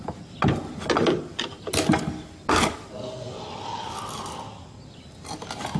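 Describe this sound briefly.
Scattered soft knocks, clicks and rustles of someone moving against a wall.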